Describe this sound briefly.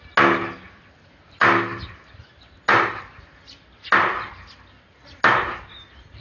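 A sledgehammer striking a wooden block set on top of a PVC well pipe to drive the pipe into the ground during manual well drilling.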